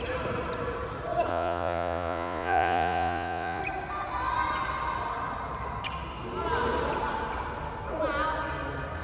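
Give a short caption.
Badminton rackets striking a shuttlecock in a doubles rally.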